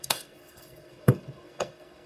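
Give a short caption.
Spice shakers knocking and clicking as they are set down on a wooden countertop and handled.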